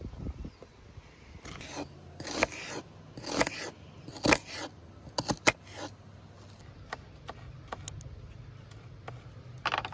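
Large kitchen knife slicing through a peeled onion and striking a wooden cutting board: a series of separate sharp cuts, roughly one a second, over a steady low hum.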